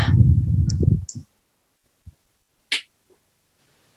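A woman's drawn-out "um" trailing off over the first second, then near quiet broken by two faint clicks, a tiny one a little after two seconds and a sharper one near three seconds.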